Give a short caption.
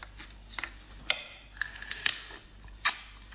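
Raw soy-marinated swimming crab being eaten by hand: shells and legs crackling and snapping as they are pulled apart, with wet sucking sounds as the meat and roe are drawn out. The crackles and squelches are irregular and keep up throughout.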